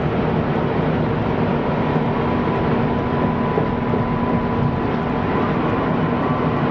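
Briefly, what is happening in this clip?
Bus engine and tyre and road noise heard from inside the cab as the bus drives along at a steady pace. The sound is a steady, even hum with a faint high whine running through it.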